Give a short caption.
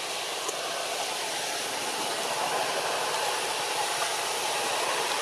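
Steady outdoor background noise, an even hiss with no clear single source, with a few faint brief tones.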